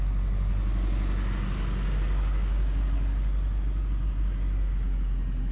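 LP gas delivery truck passing close by and pulling ahead, with a steady low engine hum. The noise of its engine and tyres swells about half a second in and eases after it passes.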